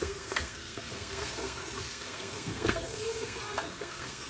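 Pork ribs sizzling as they sauté in lard in an aluminium pressure cooker, stirred with a wooden spoon. The spoon knocks and scrapes against the pot a few times over the steady sizzle.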